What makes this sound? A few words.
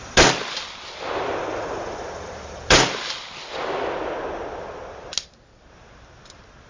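pistol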